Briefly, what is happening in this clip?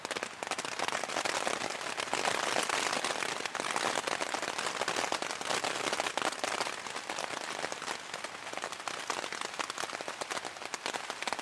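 Heavy storm rain pelting the fabric of a North Face Triarch tent, heard from inside as a dense patter.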